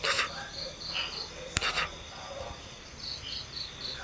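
Night insects, crickets by their sound, chirping: a steady high trill with runs of short chirps at about four a second. A sharp click about two seconds in and brief rustles near the start are the loudest moments.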